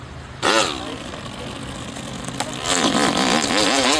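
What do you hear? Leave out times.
A man imitating a chainsaw with his mouth.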